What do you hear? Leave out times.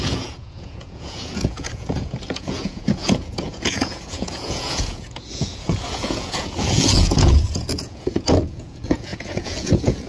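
A cardboard box and its packaging being handled and opened.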